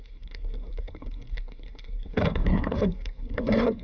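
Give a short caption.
Underwater sound of a speargun hunt. Quiet water ambience with faint scattered clicks.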